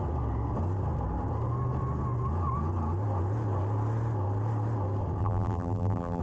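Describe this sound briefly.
Dirt late model race car's V8 engine, heard from inside the cockpit at racing speed. The engine note rises and falls as the car slows for the turns and picks up speed again.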